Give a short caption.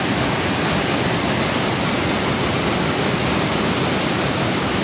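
Water overflowing a dam and pouring over the spillway in a steady, unbroken rush.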